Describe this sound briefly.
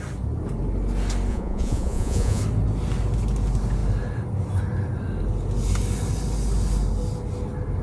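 Car cabin noise while driving.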